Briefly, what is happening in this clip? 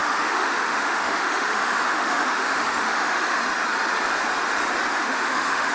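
Large congregation praying aloud all at once: a steady, even roar of many voices in which no single voice stands out.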